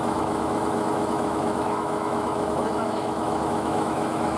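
Fishing boat's 800-horsepower marine diesel engine running steadily, heard inside the engine room: an even, loud drone with a steady hum, loud enough to drown out a voice.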